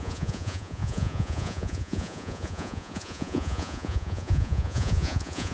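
Footsteps walking over dry, loose, freshly sown topsoil: a continuous run of soft, dull thuds.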